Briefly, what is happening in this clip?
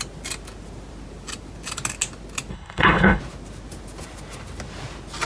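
Scissors snipping through a small piece of burlap.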